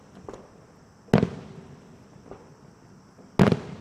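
Aerial firework shells bursting: two loud booms, about a second in and again near the end, each trailing off, with fainter pops between.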